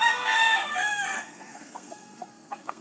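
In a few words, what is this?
rooster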